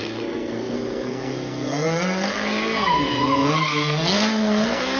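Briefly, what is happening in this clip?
Stunt Smart car's engine revving up and down again and again while its tyres spin and squeal in a smoky burnout.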